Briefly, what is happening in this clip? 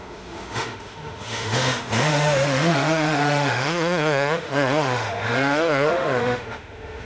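KTM enduro dirt bike engine revving hard up and down as the rider works the throttle climbing a steep, leaf-covered slope.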